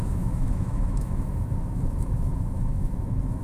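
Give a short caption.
Car driving along a road: a steady low rumble of engine and tyre noise heard from inside the cabin.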